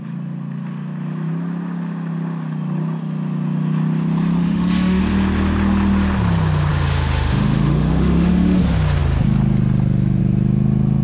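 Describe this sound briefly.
Off-road vehicle's engine approaching, growing steadily louder and rising and falling in pitch with the throttle.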